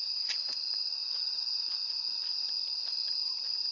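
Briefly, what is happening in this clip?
A steady chorus of night insects, mainly crickets, a continuous high-pitched ringing. Over it come a few light clicks of chopsticks against dishes and three short hums from the person eating.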